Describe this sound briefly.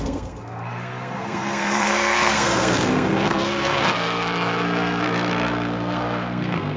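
Garage 56 Chevrolet Camaro ZL1 NASCAR race car's V8 engine running hard on track.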